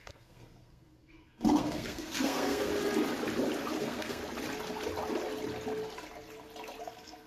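Keramin ceramic toilet flushed with the cistern's push button: a sudden rush of water about one and a half seconds in, swirling and gurgling through the bowl, then tapering off over the last couple of seconds.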